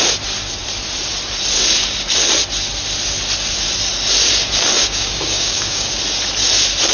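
Fingertips sliding over embossed braille paper while reading: a dry rubbing hiss in short strokes, seven or so, several coming in pairs.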